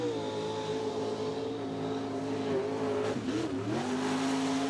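Mud racing truck's engine at wide open throttle, held high and steady, briefly dipping and climbing back about three seconds in.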